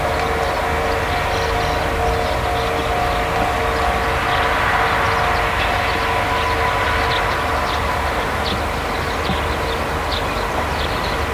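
KiHa 40 diesel railcar approaching under power, its diesel engine growling steadily with a held whining tone on top that fades out about seven and a half seconds in.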